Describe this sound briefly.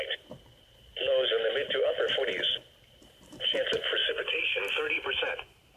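Weather radio broadcast: a voice reading a weather forecast in short phrases with brief pauses, sounding thin and narrow as through a small radio speaker.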